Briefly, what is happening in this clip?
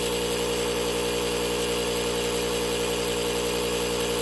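Rechargeable cordless SUP air pump running steadily with a loud, even motor hum as it inflates a stand-up paddle board through its hose.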